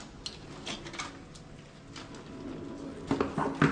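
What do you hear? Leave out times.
Wheeled suitcases rolling over a hard stone floor.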